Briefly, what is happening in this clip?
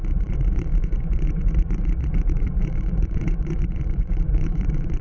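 Steady, loud wind rumble on an action camera's microphone from riding a bicycle at speed, heaviest in the low end and unbroken throughout.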